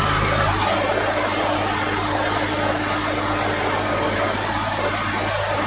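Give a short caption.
HYMOG compact tractor engine running steadily, driving the hydraulic pump of a PTO-powered vertical log splitter.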